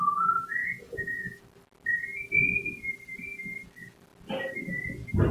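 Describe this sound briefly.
A person softly whistling a wandering tune, the notes stepping up and down.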